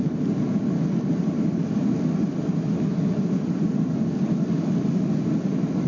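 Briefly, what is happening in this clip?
Cabin noise of a Boeing 757-200 at takeoff power, heard from a window seat over the wing as the jet finishes its takeoff roll and lifts off: a steady, loud, deep noise of jet engines and airflow.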